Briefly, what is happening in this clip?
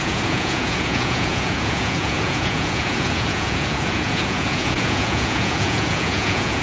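Heavy rain falling steadily on grass, leaves and water-filled plant pots.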